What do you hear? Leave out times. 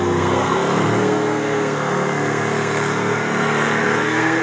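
Big-block V8 of a Chevrolet square-body 4x4 pickup running hard as it pulls the sled.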